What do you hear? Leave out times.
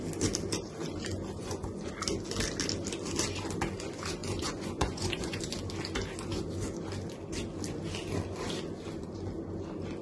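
Kitchen knife cutting and scraping through pink salmon fillet and skin on a plastic cutting board.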